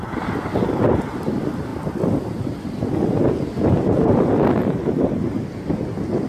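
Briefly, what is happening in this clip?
Strong wind in a dust storm blowing across the microphone, a dense low rumble that swells and dips with each gust.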